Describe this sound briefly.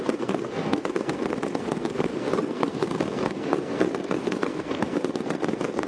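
Aerial fireworks display.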